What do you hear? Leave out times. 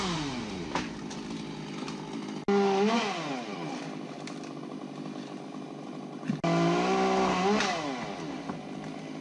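Chainsaw revved to full throttle in four bursts while cutting tree sections. Within each burst the pitch climbs and sags, and it drops back between bursts.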